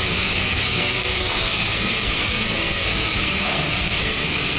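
Potatoes in onion-tomato masala sizzling steadily in a steel pot on the stove.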